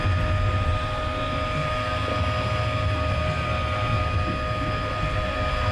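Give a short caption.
A motor running with a steady whine over a low hum.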